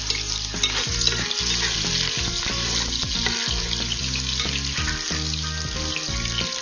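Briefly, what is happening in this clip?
Sliced onions sizzling as they fry in hot mustard and soybean oil in a pot, with a spatula stirring through them.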